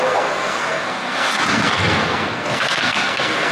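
Ice hockey arena ambience: skates scraping on the ice under scattered crowd voices, with a quick run of sharp knocks about two and a half seconds in.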